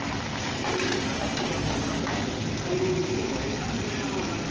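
Onions frying in oil in a steel karahi with a steady sizzle as chopped tomatoes and green chillies are scraped in from a steel plate with a metal spatula, which clinks sharply on the plate a few times.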